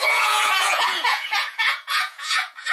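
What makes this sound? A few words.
air horn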